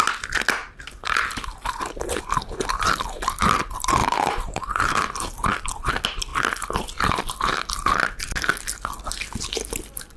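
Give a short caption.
Close-up crunching and chewing of pieces of china clay, dense irregular crunches with a couple of short pauses.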